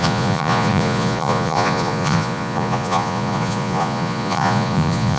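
Handling clicks and taps on a rugged phone's plastic and rubber case as fingers work at its back cover: about six sharp, irregular clicks, the loudest about half a second in and about four and a half seconds in.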